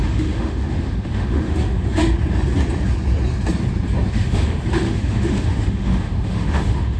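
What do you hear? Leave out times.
Freight train's covered hopper cars rolling past: a steady low rumble with repeated clicks of wheels over rail joints.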